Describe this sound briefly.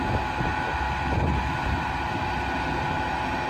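Bucket truck's diesel engine running steadily to drive the raised Altec boom's hydraulics, with a steady whine over the engine drone.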